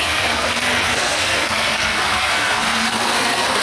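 Hornby OO gauge Class 395 Javelin model train running at speed: the steady running noise of its motor and its wheels on the track, with a faint steady hum.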